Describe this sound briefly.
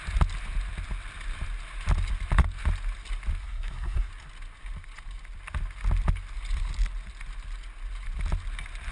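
Helmet-mounted camera's microphone on a downhill mountain bike run: wind buffeting the mic in a heavy low rumble that comes and goes, with the bike knocking and rattling over bumps and the tyres hissing over dirt and dry leaves.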